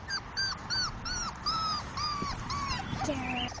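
Four-week-old English Pointer puppy whining in a string of short, high cries, about three a second, the later cries drawn out longer.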